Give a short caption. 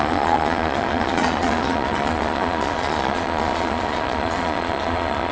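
Class 37 diesel-electric locomotive 37421 and its English Electric V12 engine running steadily as it hauls a rake of coaches past, the engine note holding an even pitch, with occasional sharp clicks from wheels and rail.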